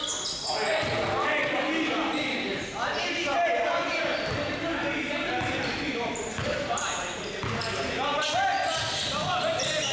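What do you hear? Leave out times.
Basketball game in a gym: a ball dribbled and bouncing on the hardwood court amid players' voices and shouts, echoing in the large hall.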